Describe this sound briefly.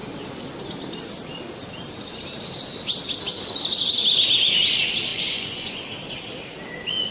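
Songbirds singing: repeated chirps, rapid trills and long whistled phrases that slide downward in pitch, overlapping one another.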